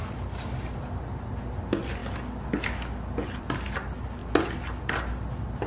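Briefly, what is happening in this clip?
A metal spoon scraping thick cornbread batter out of a plastic mixing bowl into a disposable aluminium foil pan.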